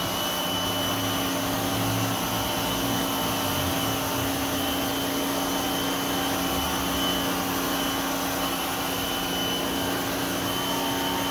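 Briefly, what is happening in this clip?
Electric pressure washer running steadily, its motor-driven pump droning under the hiss of the water jet sprayed onto a car's body.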